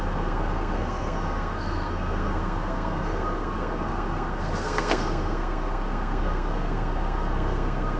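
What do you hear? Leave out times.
Scammell S26 tractor unit's engine running steadily, heard from inside its cab as it moves along slowly.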